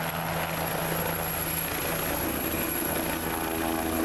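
Air ambulance helicopter lifting off and climbing, its rotor and turbine engines running steadily, with a constant blade beat under the engine noise.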